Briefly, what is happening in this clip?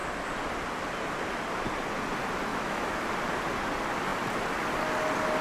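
Steady rushing of wind and lake water around a moving canoe, slowly growing louder.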